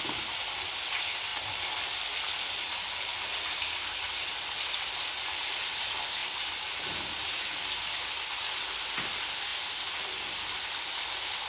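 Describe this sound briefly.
Hot oil sizzling steadily in a deep frying pan as festivals (fried cornmeal dumplings) fry.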